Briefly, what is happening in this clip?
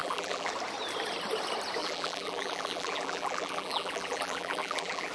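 Stream water flowing and splashing over stones, a steady even rush with constant small splashes.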